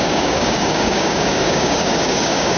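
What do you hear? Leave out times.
Steady rushing of white water pouring over rocks, with no pitch or rhythm.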